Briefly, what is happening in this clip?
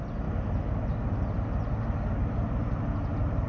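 Steady low rumble with a hiss of water as the ships' wake washes up over the sandy riverbank.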